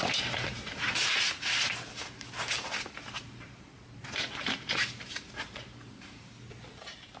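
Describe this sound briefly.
Laptop and metal laptop stand being handled on a desk.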